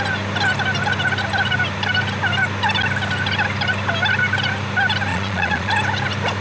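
A chorus of many animal calls at once: a dense chatter of short, wavering calls over a steady low hum. It cuts off suddenly near the end.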